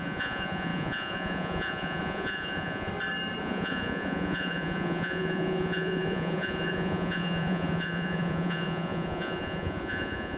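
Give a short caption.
Amtrak Siemens ACS-64 electric locomotive pulling its passenger train away from a station stop.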